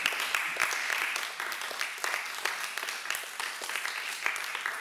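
Audience applauding: many people clapping at once, irregular and continuous.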